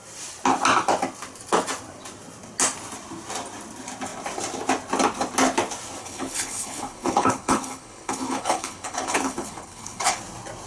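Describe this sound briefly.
Irregular metallic clinks, taps and knocks of hand tools and small parts against the bodywork of a Honda Spacy 125 scooter. Someone is trying to get free a loose screw that has dropped inside the body.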